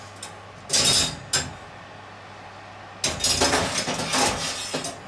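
Metal oven wire rack clanking and rattling against the oven's side rails as it is moved out of the rail where the baking tray is to go: a short clatter about half a second in, then continuous rattling from about three seconds in.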